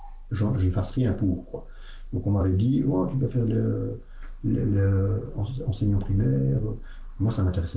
Court-St.-Étienne, Belgique - Papaloup
Interview of "Papaloup", a drawer for very young children (1-3 years). He explains why he began to draw and why he went to be baby keeper.